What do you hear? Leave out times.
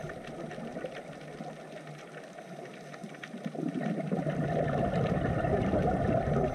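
Underwater ambience.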